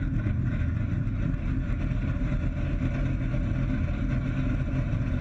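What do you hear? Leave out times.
Piston engine and propeller of a small experimental airplane running steadily while it taxis, heard from inside the closed cockpit.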